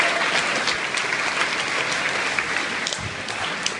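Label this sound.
audience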